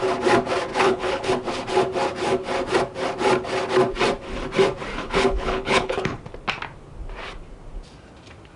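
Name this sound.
saw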